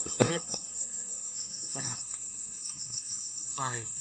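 Steady high-pitched chorus of insects buzzing, with three short sounds falling in pitch about every two seconds.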